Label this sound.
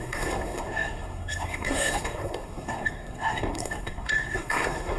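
spoon stirring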